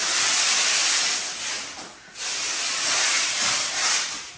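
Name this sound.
stretch wrap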